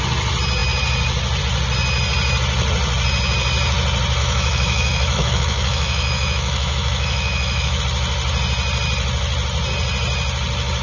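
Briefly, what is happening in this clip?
Diesel engine of a 275 kVA generator set running steadily under load, with about 260 amps flowing on each of its three phases. It makes a constant deep drone with a thin high whine over it.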